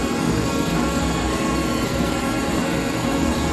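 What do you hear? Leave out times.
Nomura NN-20YB Swiss-type CNC lathe running under power: a steady machine hum with several steady tones over an even noise.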